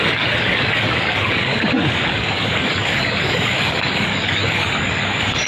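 A steady outdoor hiss, with a few faint clicks and one brief sliding sound about one and a half seconds in.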